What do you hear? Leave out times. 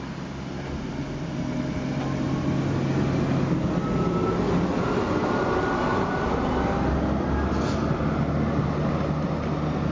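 1955-built electric railcar of the Drachenfelsbahn, a metre-gauge Riggenbach rack railway, running close past: a steady mechanical running sound with a faint whine rising in pitch, growing louder as it nears and loudest as it passes.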